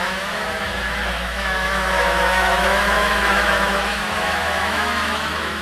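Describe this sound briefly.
Quadcopter drone flying close by, its propellers making a loud buzzing whine that wavers up and down in pitch as it manoeuvres.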